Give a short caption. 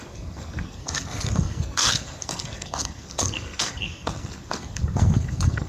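Outdoor ambience of people walking: faint, indistinct voices in the distance and scattered footstep clicks on a paved walkway.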